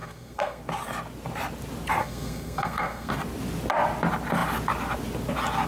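Player markers being slid and set down on a soccer tactics board: scattered light clicks with soft rubbing scrapes in between.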